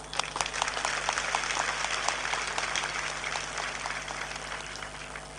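Audience applause: a patter of many hand claps that slowly thins out and dies away.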